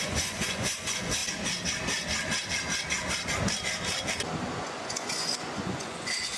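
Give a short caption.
Hacksaw sawing through a copper pipe clamped in a bench vise, in even strokes.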